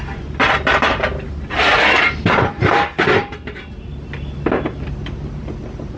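Metal parts of an old Frigidaire repulsion-induction motor clinking and scraping as they are handled and fitted back together: a quick run of sharp clinks with a short scrape, then a single clink about a second later.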